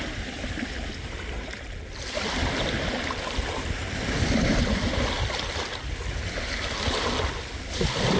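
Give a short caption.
Sea waves breaking and washing up a beach.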